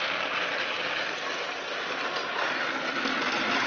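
Battery-powered toy train motor whirring steadily as it runs on plastic track, with a few light clicks of wheels on the track joints in the second half.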